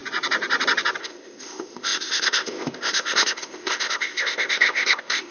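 Pencil scratching on paper in rapid back-and-forth sketching strokes, in three quick runs with short pauses between.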